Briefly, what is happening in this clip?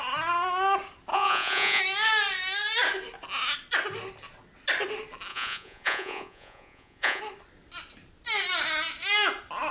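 Newborn baby crying.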